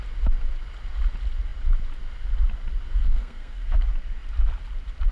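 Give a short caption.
Wind buffeting the microphone as a gusty low rumble, with a few light knocks.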